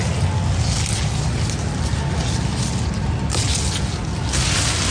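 Handling rumble from a handheld phone microphone, with scattered rustles and soft clicks as it moves among cassava plants; the rustling gets louder for a couple of seconds past the middle.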